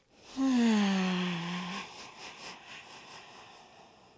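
A woman's long voiced sigh on an exhale, its pitch sliding down, trailing off into breathy air that fades over the next couple of seconds.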